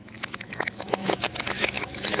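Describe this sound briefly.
Car tyre rolling over and crushing plastic toy trucks.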